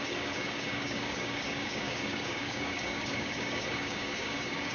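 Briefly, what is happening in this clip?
Metal lathe running steadily under power while a boring bar cuts a taper into the bore of a small sprocket held in soft jaws, its gear drive giving a steady whine over a dense mechanical clatter.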